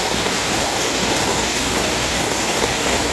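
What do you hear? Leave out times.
Steady typhoon rain falling on a concrete path, wet leaves and garden plants: a continuous, even hiss of rain.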